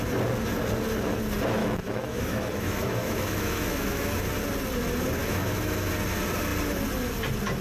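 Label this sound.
crane engine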